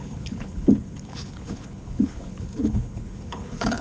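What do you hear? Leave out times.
Wind and water on the open deck of a bass boat, under a steady low hum. A few short knocks on the boat.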